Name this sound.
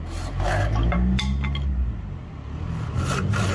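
hand saw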